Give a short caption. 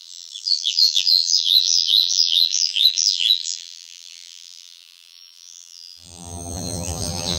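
Outdoor wildlife sounds.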